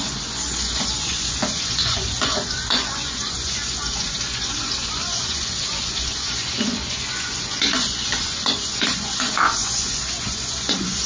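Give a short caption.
Vegetables sizzling in oil and sauce in a wok, with a metal ladle stirring and scraping and clinking against the pan.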